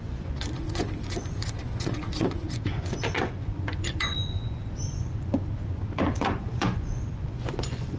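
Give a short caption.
A hand ratchet on a long extension clicking as a bolt is worked, with metal tools clinking and knocking.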